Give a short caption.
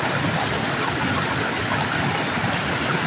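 Steady rushing of a shallow creek flowing over rocks.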